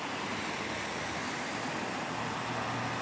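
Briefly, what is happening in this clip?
Articulated lorry with a MAN tractor unit driving slowly round a roundabout, its diesel engine running under steady road noise.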